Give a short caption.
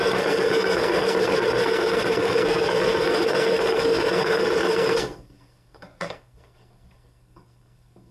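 Frister & Rossmann Model 45 heavy-duty electric sewing machine stitching through denim.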